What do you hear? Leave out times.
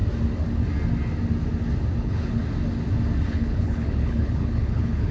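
Passenger ferry's engine running steadily under way: a low drone with a constant hum, over an even rush of wind and water.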